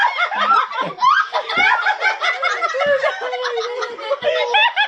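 Several people laughing loudly at once, their voices overlapping.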